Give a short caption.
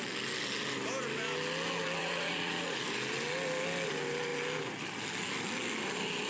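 Engines of several demolition-derby cars running and revving at once, their pitch rising and falling throughout.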